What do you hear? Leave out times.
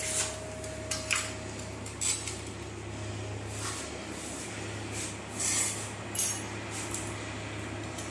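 Ceramic tile strip being handled and worked on a concrete floor.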